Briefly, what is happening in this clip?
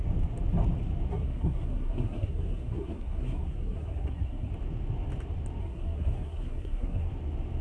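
Passenger train running on rails: a steady low rumble from the wheels, with irregular knocks and rattles scattered through it.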